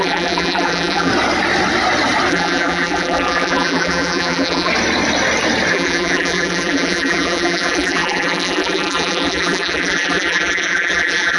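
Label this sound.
pool water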